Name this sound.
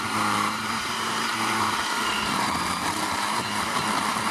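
chainsaw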